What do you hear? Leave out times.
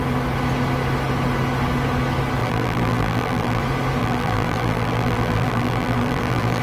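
Steady hum of a running desktop computer's cooling fans and power supply, a constant low drone with a fainter tone above it that does not change.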